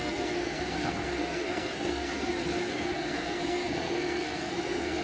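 Steady hum of running machinery, an even rumble with one constant tone held throughout.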